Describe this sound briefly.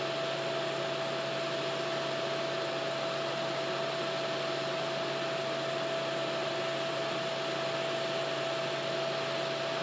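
A steady machine-like drone: an even rushing noise with a constant mid-pitched hum through it, never changing in pitch or level.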